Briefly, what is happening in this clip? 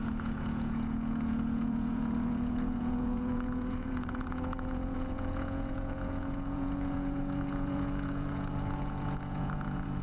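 BMW E36 328i straight-six heard from inside the cabin at full throttle.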